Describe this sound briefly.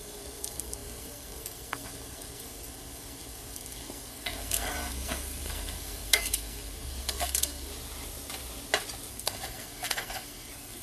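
Butter sizzling steadily in a nonstick frying pan as bacon pancake strips fry.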